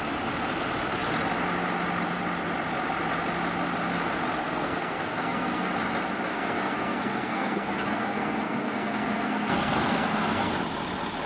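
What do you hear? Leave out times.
Heavy-haul Mercedes-Benz tractor unit's diesel engine running at low speed as the truck creeps past pulling a heavy load of large tank sections.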